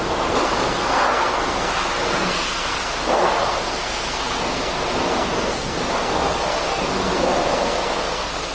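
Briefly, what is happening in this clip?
High-pressure washer jet spraying mud off a vehicle's wheel: a loud, steady hiss of spray that swells a few times as the jet moves over the wheel and arch.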